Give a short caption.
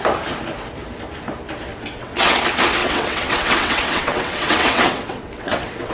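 A few sharp snips of kitchen shears cutting broccoli.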